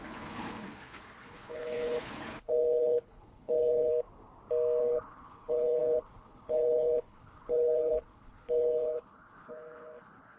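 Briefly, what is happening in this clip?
Telephone busy signal.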